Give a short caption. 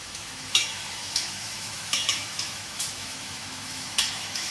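Sausage sizzling in a pan of sauce while a metal utensil stirs and lifts it, with about eight sharp clinks of metal on the pan.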